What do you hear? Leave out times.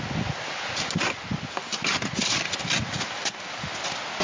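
Camp gear being handled.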